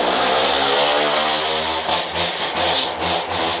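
A motor or engine running steadily with a pitched drone and a hiss. It starts abruptly and dies away just before the end.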